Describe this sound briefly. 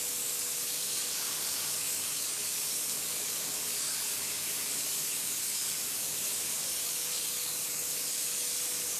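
Glass bottle-forming machine running on the factory floor: a loud, steady hiss with a constant mid-pitched tone underneath.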